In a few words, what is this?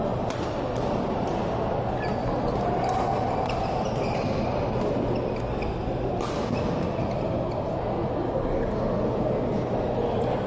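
badminton racket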